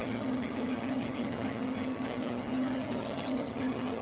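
Heavy earthmoving machine's engine running steadily as it drives over the dirt, heard from inside its cab as a loud, constant drone.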